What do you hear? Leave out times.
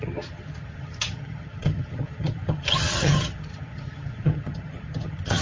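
Cordless drill-driver whirring in several short bursts, driving screws into laminated chipboard furniture panels. Between the bursts come knocks and clatter of the panels being handled.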